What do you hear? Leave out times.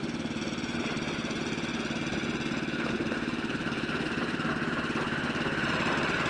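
Petrol engine of a 7¼-inch gauge miniature locomotive running steadily while hauling the train.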